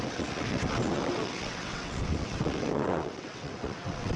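Jet engine noise from a formation of Canadair CT-114 Tutor jets flying past, a steady rumble that swells briefly about three seconds in.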